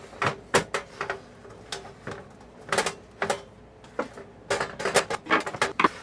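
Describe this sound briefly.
Small screws clicking as they are backed out of a DVR's sheet-metal case with a screwdriver and set down on a wooden table.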